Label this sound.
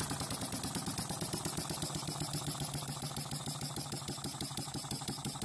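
model steam engine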